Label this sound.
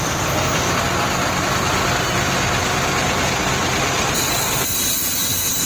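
truck engine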